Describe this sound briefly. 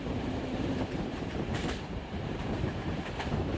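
Passenger train wheels running at speed over the rails: a steady rolling noise with irregular sharp clicks as the wheels cross rail joints, heard from an open carriage window.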